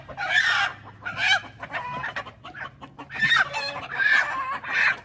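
Game rooster squawking and clucking in a rapid string of loud calls, about two a second, as it is grabbed and held.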